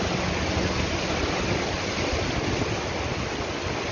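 Steady rushing wash of floodwater churned up by a four-wheel-drive vehicle's tyres as it drives through a flooded street, with a faint engine hum underneath.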